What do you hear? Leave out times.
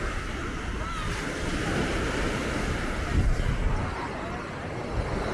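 Beach ambience: small waves washing onto a sandy shore.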